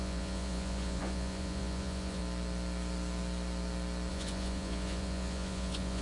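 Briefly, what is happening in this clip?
Steady low electrical mains hum, with about four faint clicks as RAM modules are handled and pressed.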